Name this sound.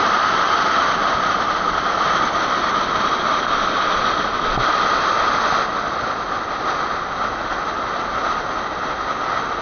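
waterfall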